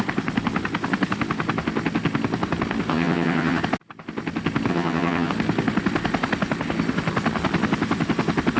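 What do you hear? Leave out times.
Multirotor drone's propellers and motors running steadily, heard through the camera on the drone itself, with a fast flutter and a faint high whine.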